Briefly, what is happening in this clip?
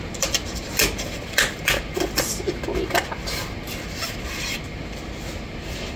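Cardboard advent calendar door being opened and its contents handled.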